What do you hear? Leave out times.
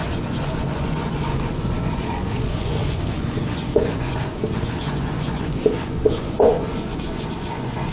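Marker pen writing on a whiteboard: faint scratching strokes with a few light ticks as the tip meets the board.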